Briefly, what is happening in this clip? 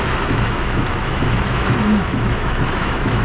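Heavy rain beating on a car's windshield and roof, heard from inside the car: a loud, steady, even rush with a low hum underneath.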